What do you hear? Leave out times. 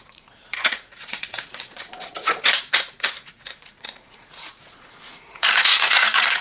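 Metal parts of a Stoeger M3000 12-gauge semi-automatic shotgun clicking, sliding and clacking as the gun is reassembled by hand.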